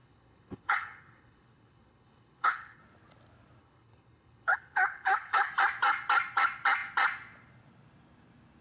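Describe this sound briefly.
Turkey yelping.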